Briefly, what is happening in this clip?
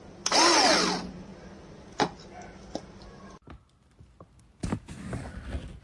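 Small electric garlic chopper with a clear plastic bowl handled and worked.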